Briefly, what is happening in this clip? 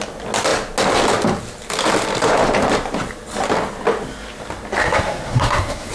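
Clear plastic packaging being handled: a bagged figure being pulled out of its clear plastic insert, giving irregular crinkles, rustles and light knocks of stiff plastic.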